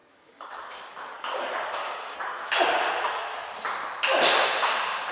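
Table tennis rally: the ball clicking sharply off the bats and bouncing on the table, one hit or bounce after another, each with a short echo. The first click comes just under half a second in, after a quiet serve toss.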